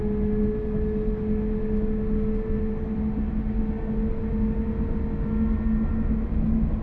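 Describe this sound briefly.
Running sound of a Sotetsu 8000 series electric train with a Hitachi GTO-thyristor VVVF inverter.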